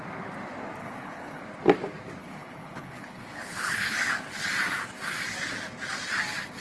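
Hand float scraping back and forth over fresh, wet concrete to finish the slab surface, in strokes about twice a second that start about halfway through. A single sharp knock about two seconds in.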